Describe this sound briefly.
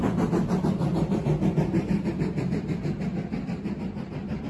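Steam locomotive climbing the 1-in-36 gradient with a train.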